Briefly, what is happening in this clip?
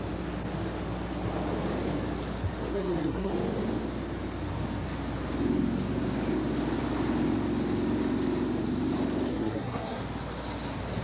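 Street traffic noise.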